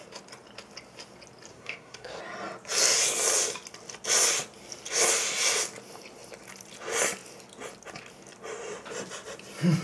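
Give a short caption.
Close-miked slurping of instant ramen noodles from a bowl of broth, with quieter chewing in between.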